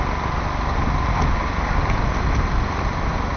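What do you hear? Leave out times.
Wind buffeting the microphone, a gusty low rumble that rises and falls, with a thin steady whine over it.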